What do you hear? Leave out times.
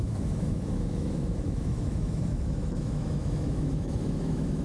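Motorcycle engine running on the move, its pitch climbing and dropping back several times as it accelerates and shifts gear, over a steady rush of noise.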